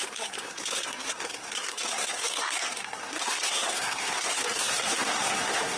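Footsteps crunching on loose gravel and broken paving, an irregular gritty crackle that comes in uneven surges, with a faint steady hum underneath.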